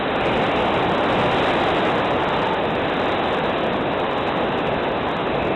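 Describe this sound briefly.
Rushing airflow buffeting the microphone of a camera mounted on a radio-controlled glider in flight.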